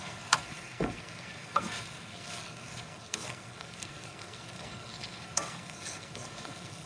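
Green tomatoes and dried fish frying in oil in a metal wok, sizzling steadily, while a metal spatula stirs them and scrapes and knocks against the pan several times.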